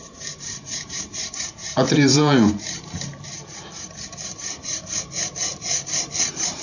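Hacksaw cutting through a thin metal rod held in a vise: quick, even back-and-forth rasping strokes that get gradually louder as the cut goes on.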